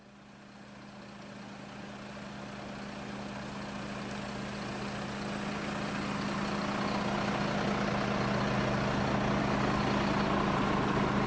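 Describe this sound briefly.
A fire-service vehicle's engine idling steadily with a constant low hum.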